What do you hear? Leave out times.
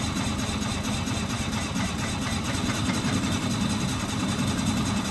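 A 1992 Ski-Doo Mach 1's two-stroke engine is cranked by its electric starter off a jumper pack after about ten years of sitting.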